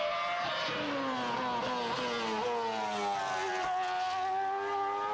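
A Ferrari F10 Formula One car's 2.4-litre V8 engine running at high revs as the car passes. The pitch falls steadily for about four seconds, then rises again as the car accelerates away.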